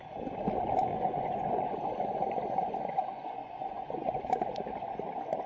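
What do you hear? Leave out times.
Underwater gurgling of a scuba diver's exhaled regulator bubbles, heard through the camera housing.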